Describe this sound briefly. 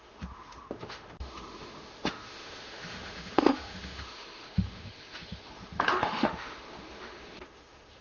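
Knocks and metallic clatter of an aluminium steamer pot and its perforated tray being handled.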